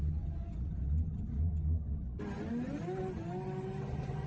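Drift car engine heard from inside the cabin: a deep low rumble, then about two and a half seconds in it revs up sharply and holds at high revs under a loud rush of noise.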